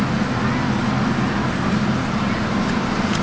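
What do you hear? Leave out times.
Steady low hum of a walk-in cooler's refrigeration unit.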